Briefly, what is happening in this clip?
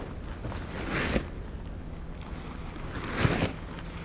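A 3 × 3 m tarp rustling as it is lifted and shifted by hand, with a few louder swishes and footsteps on sandy forest ground.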